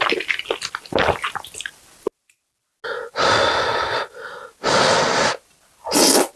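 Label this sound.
noodle slurping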